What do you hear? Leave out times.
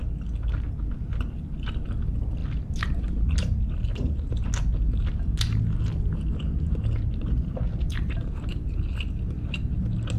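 Close-miked chewing of soft soup foods (meatballs, crab sticks and shrimp), with many short mouth clicks scattered throughout over a steady low rumble.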